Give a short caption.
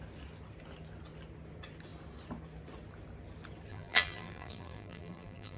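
Scattered small clicks and crackles of crisp gol gappa puris being cracked open and filled, with light taps of fingers and food on a steel plate and bowls, over a steady low hum.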